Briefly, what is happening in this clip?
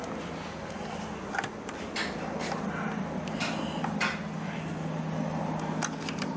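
Steady mechanical drone like an idling engine.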